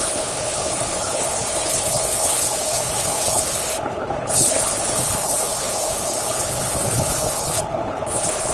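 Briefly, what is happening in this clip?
Sandpaper held by hand against a redwood vase blank spinning on a wood lathe, giving a steady rubbing hiss over the lathe motor's steady hum.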